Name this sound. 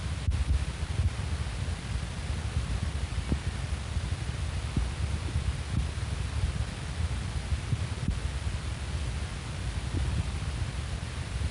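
wind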